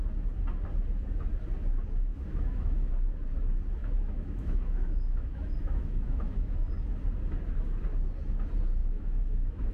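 Subway train running: a steady low rumble of the wheels and car, with faint rail clicks.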